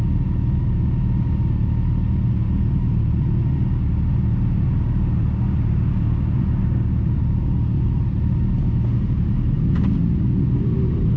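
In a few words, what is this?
motorcycle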